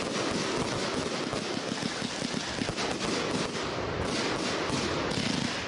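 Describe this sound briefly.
Fireworks going off in quick succession: a dense, continuous crackle of many small pops from bursting stars.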